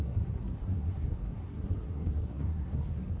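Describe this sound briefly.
Car in-cabin driving noise.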